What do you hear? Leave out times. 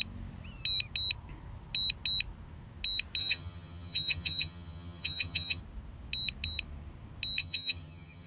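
DJI Mini 2 remote controller beeping its return-to-home alert.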